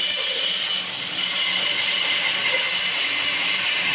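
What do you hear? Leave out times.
18-inch Jet bandsaw running, its blade cutting slowly across the grain through a tall stack-laminated wood block.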